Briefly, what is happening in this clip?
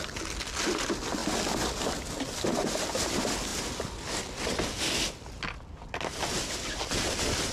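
Plastic rubbish bag full of litter rustling and crinkling as it is handled, with many sharp crackles from the wrappers and packaging inside.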